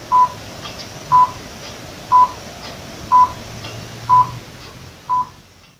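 Film-leader countdown beeps from a video intro: six short beeps at the same high pitch, one each second, over a faint hiss.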